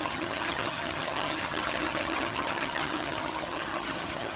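Steady trickling and splashing of water running into an above-ground swimming pool, with a faint steady hum underneath.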